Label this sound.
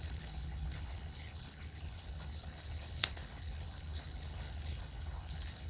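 insect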